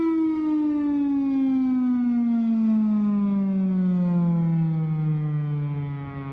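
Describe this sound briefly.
Federal Signal Thunderbolt 1000 single-tone siren sounding a short alert.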